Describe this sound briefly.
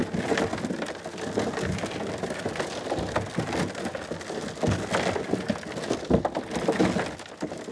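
Black plastic compost tumbler being turned by hand: compost and kitchen scraps tumble and crunch inside the drum, a steady rattling clatter full of small knocks.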